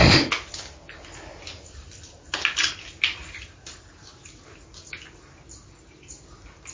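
Plastic toy building blocks clicking and clattering as they are handled and snapped together. A loud thump comes just after the start, and a cluster of louder clatters about two and a half seconds in, with small scattered clicks in between.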